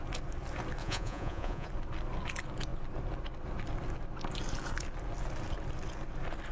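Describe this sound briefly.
Close-miked eating: steady chewing and biting with many small wet mouth clicks, over a steady low hum.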